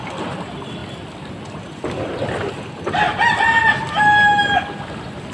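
A rooster crowing once, a drawn-out call in a few parts starting about two and a half seconds in, over a low hiss of wind and water. A short burst of noise comes near the end.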